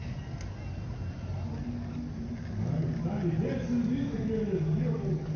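Indistinct voices talking nearby over a steady low rumble, likely the open-air din of a busy street.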